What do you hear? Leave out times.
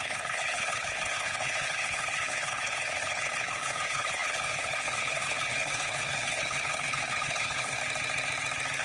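Georges Carette model 2317 vertical toy steam engine, about 125 years old, running steadily under steam: a fast, even chuffing of exhaust with steam hiss.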